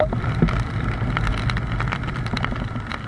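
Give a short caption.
Honda CBR250R single-cylinder motorcycle riding on a rain-soaked road, with steady engine, wind and wet tyre noise.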